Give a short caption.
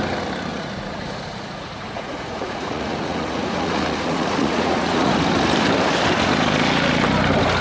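Ural motorcycles' boxer-twin engines running while the bikes ride through water, with splashing noise.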